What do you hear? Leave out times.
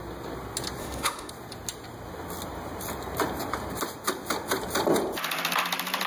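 Socket ratchet clicking in quick runs, with metal tools knocking against the engine, as a spark plug is run down into the cylinder head.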